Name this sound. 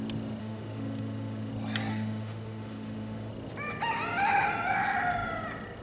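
rooster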